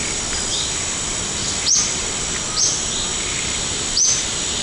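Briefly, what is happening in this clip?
Outdoor ambience: a steady high insect drone.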